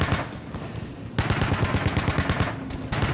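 Automatic anti-aircraft gun firing in three bursts of rapid shots, about ten a second, with short pauses between them.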